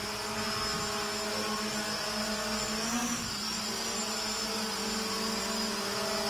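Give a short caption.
Hubsan X4 H502E mini quadcopter's motors and propellers whining steadily in flight. The pitch dips and rises briefly every so often as it adjusts its thrust.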